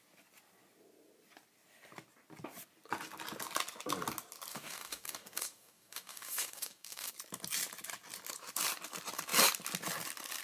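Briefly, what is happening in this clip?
Foil trading-card pack wrappers crinkling and tearing as the packs are ripped open by hand, in stretches of crackling with quieter gaps between.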